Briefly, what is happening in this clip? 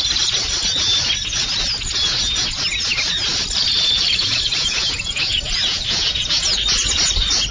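Dense, unbroken chattering of agitated sooty-headed bulbuls mixed with the high chirps of many small birds, a bird-trapping lure recording meant to draw wild birds in.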